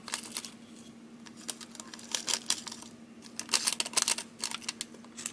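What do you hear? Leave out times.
Candy sprinkles rattling in a thin clear plastic kit tray as they are tipped out, with the plastic crinkling. It comes in several bursts of rapid clicking.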